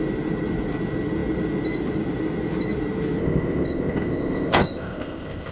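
Dual-basket air fryer's fan running steadily while it beeps about once a second, five times, as its cooking timer runs out and it goes into cool-down. A sharp clunk about four and a half seconds in as a basket is pulled out, and the fan noise drops near the end.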